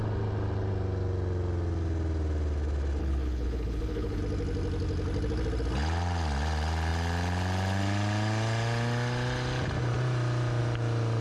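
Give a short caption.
Toyota 5A-FE 1.5-litre four-cylinder on individual throttle bodies, running under way.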